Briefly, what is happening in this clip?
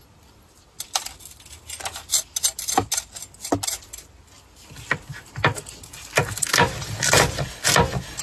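Chef's knife chopping bell peppers on a wooden cutting board: irregular knocks of the blade on the wood.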